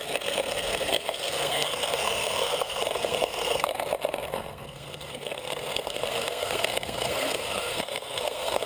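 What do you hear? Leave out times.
RC car driving over loose wood chips, heard from on board: a dense, steady rushing crunch of tyres and chassis scraping through the chips, with motor noise.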